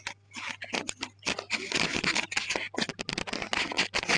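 Handling noise of a microphone as it is passed from hand to hand: irregular rustling and scraping, over a steady low hum.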